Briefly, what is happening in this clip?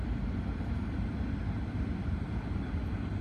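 Airliner cabin noise heard from a window seat: a steady low rumble of the engines and rushing air during the approach descent.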